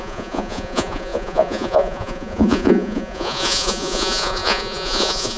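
Close mouth sounds of eating a small yellow fruit: wet lip smacks and chewing clicks, the loudest near two and a half seconds in, with soft breathy sucking in the second half.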